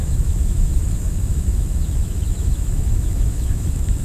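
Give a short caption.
Outdoor rural ambience: a steady low wind rumble on the microphone.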